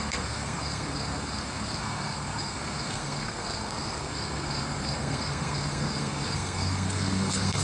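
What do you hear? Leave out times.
Insects chirping in a steady, even pulse over a thin, high, continuous insect drone.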